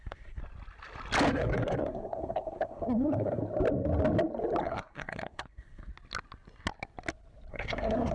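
Water in a swimming pool heard through a submerged camera: loud, muffled bubbling and gurgling with many sharp clicks and knocks, starting about one and a half seconds in as the camera goes under. Muffled underwater voice sounds from the swimmer come through twice, around the middle and again near the end.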